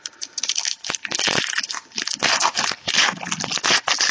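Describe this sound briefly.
Plastic wrapper of a 2014 Donruss baseball card pack crinkling and tearing as the pack is opened.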